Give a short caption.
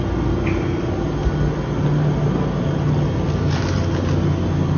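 Steady hum of refrigerated vending machines running.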